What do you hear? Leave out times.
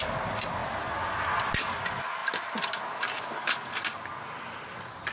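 Small plastic clicks and knocks from a portable cassette player's housing and circuit board being handled and worked apart.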